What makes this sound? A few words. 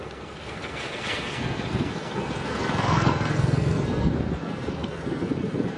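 motorcycle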